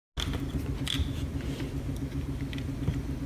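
Silent at first, then faint clicks and light scraping of hands handling a small brushless servo motor's housing and its feedback circuit board, over a faint steady low hum.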